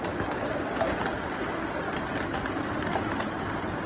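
Model train running along its track: a steady rolling whir of the wheels and motor, with faint irregular clicks.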